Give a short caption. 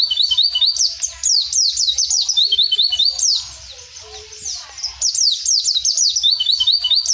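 A white-eye (pleci) singing: long, loud bursts of rapid, high twittering trills, broken by short pauses.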